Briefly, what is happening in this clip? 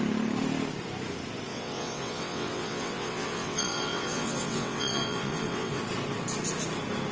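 Busy city street ambience: steady traffic noise with engines running.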